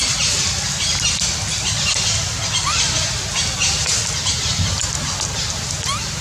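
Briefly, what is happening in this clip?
Dry leaf litter crackling in scattered sharp clicks and ticks as macaques shift about on it.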